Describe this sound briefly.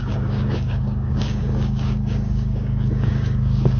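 Steady low hum of a John Deere garden tractor's engine running, with footsteps crunching over snow and frozen dirt.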